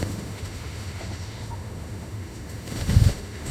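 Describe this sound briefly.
Black-capped chickadees calling close by.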